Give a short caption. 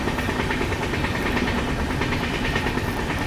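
Passenger train running along the track, heard from the open doorway of a moving coach: a steady noise of wheels on rails.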